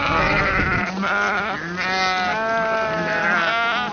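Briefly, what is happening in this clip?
Livestock bleating over and over.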